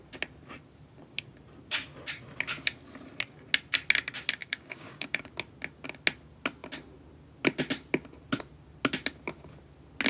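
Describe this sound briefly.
Long fingernails tapping on a hard, glossy plastic face mask.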